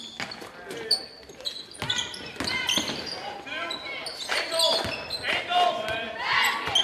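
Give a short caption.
A basketball being dribbled on a hardwood gym floor during play, with repeated bounces, and untranscribed voices calling out now and then, echoing in the gymnasium.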